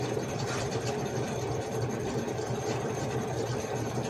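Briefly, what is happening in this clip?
A steady low hum throughout, with faint, scattered soft ticks and rustles from a stuffed felt doll being hand-stitched closed.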